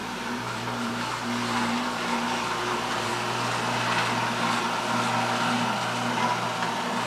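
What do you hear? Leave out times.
Electric stair-lift motor running steadily with a low, even hum, carrying the chair slowly up the stairs.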